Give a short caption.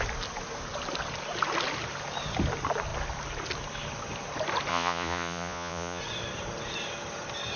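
Steady water and wind noise around a fishing kayak on a river.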